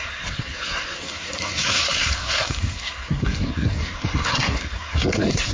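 Wet fishing net handled in shallow pond water at the bank: sloshing and scattered knocks, with low rumbling that grows louder in the second half. A bleating animal call sounds faintly in the first half.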